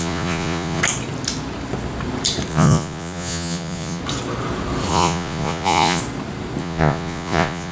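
Close-up eating sounds: chewing and lip smacks with scattered small clicks, and the man drinking water from a glass. The loudest is a short, low throaty sound about three seconds in.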